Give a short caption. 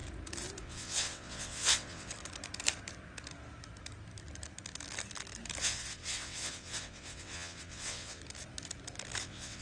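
A stickerless plastic 3x3 Rubik's cube being turned by hand: irregular, rapid clicking and rattling of the layers as they turn, with a few sharper clacks.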